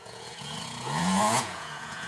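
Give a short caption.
Kawasaki dirt bike engine revving hard.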